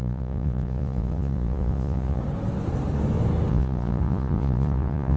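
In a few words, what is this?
car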